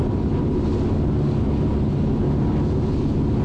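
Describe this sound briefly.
Boat under way at speed: steady engine drone with water rushing along the hull.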